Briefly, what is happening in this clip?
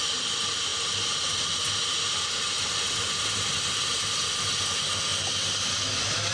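LS1 V8 cranking on the starter, trying to fire but not catching, while starting fluid hisses from an aerosol can sprayed into the intake.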